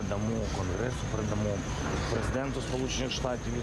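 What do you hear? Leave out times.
A man speaking at length to a small group, over a steady low rumble and a faint steady high whine.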